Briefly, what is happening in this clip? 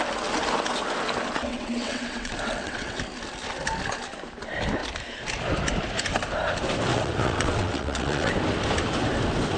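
Mountain bike ridden fast over a dirt trail, heard from a handlebar-mounted camera: tyres rolling and the bike rattling over bumps, with wind on the microphone.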